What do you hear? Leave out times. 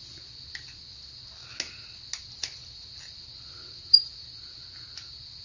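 A scattering of sharp clicks and light knocks from copper coax cable being worked and stripped by hand.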